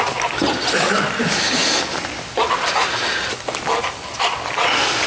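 Dog panting faintly, a few short, irregular breaths over near silence.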